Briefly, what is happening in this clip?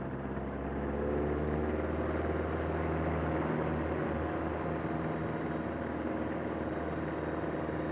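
Savage Outback Shock light sport taildragger's engine and propeller, heard from inside the cockpit at takeoff power during the takeoff run and climb-out.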